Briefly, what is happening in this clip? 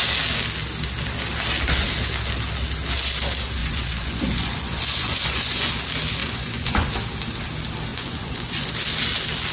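Buttermilk pancakes sizzling on a hot stovetop griddle as they are turned with a spatula and gone over with a basting brush.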